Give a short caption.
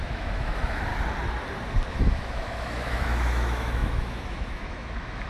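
Race team support cars driving past one after another, engine and tyre noise swelling as each goes by, with wind rumbling on the microphone.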